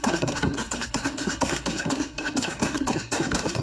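Wire whisk beating rapidly against a plastic bowl: a fast, even clatter of strokes, several a second, as egg whites are whipped by hand with sugar being added.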